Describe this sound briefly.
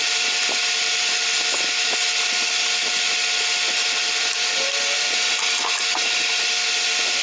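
Light taps, clicks and scrapes from pen, ruler and cardboard being worked on a wooden workbench, over a steady hum and hiss of shop background noise.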